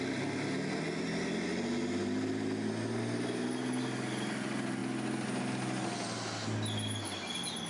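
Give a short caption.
Tracked Challenger 2-based Trojan armoured engineer vehicles driving past, their engines running and tracks clattering over the road.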